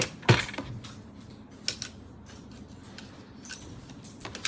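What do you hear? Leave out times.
Scattered metallic clicks and knocks of a pneumatic framer's point driver being handled as flexi-point nails are loaded back into its magazine and the tool is set against the table.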